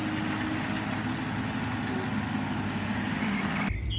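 Volvo crawler excavator's diesel engine running steadily while it works a grapple on a scrap pile. It cuts off abruptly about three and a half seconds in.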